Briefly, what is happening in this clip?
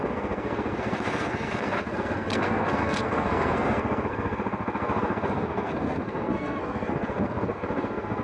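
KTM 640 Adventure's single-cylinder engine running steadily as the motorcycle is ridden slowly along a rough, rocky track.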